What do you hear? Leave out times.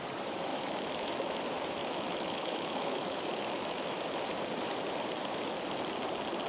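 Small river running over rocks.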